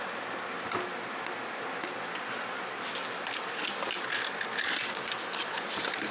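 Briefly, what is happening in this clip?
Hard plastic parts of a Robots in Disguise Optimus Prime toy's ladder trailer clicking and rattling as they are handled.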